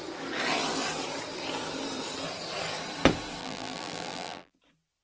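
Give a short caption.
Handheld gas torch burning with a steady hiss, swelling and fading as the open flame is swept back and forth over metal parts. A single sharp knock comes shortly before the sound cuts off suddenly.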